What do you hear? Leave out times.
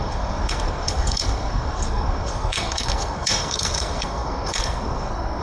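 A DAC aluminium tent pole being taken apart and folded.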